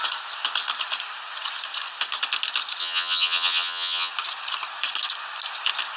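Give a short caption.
Great tit pecking at a lump of suet in a wire spiral feeder: irregular flurries of sharp, thin clicks and taps.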